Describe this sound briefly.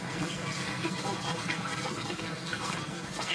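Greater flamingos calling over a steady low background of the flock.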